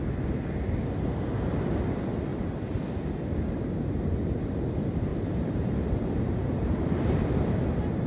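Sea surf washing on a beach, with wind blowing on the microphone, steady throughout.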